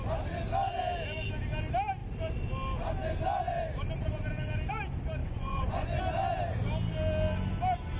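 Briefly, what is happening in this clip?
A group of men shouting protest slogans together in repeated short calls, over a steady rumble of road traffic.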